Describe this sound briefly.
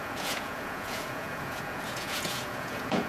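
Wooden chopsticks tapping and scraping against a plastic mixing bowl while tossing scallop mantles in potato starch.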